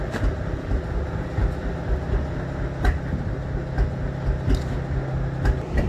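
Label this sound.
engine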